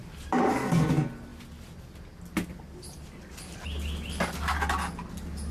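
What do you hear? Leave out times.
Bottle-gourd leaves being rinsed and handled by hand in a steel bowl of water: splashing, dripping and leaf rustling with scattered light clicks.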